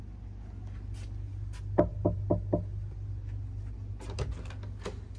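Four quick knocks on a hotel room door about two seconds in, followed a couple of seconds later by a few lighter clicks, all over a steady low hum.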